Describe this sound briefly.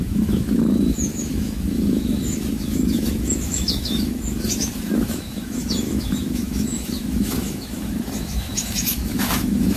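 Domestic cat growling low over a mouse it has caught, a rough rumble that swells and eases unevenly.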